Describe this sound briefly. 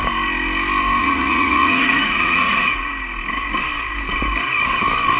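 Honda CR250 two-stroke dirt bike engine running hard while being ridden, its loudness swelling and easing as the throttle is worked.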